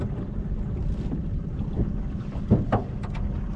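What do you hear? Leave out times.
Light knocks and handling noises.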